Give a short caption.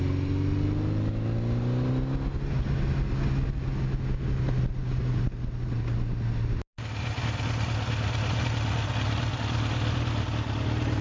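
Suzuki GS1100E's air-cooled inline-four engine running.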